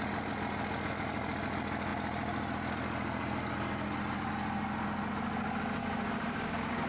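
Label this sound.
diesel engine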